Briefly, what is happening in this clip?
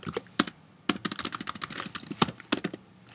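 Typing on a computer keyboard.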